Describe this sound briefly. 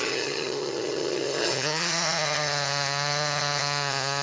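Homelite XL123 two-stroke chainsaw held at full throttle, cutting through green oak with a freshly touched-up chain.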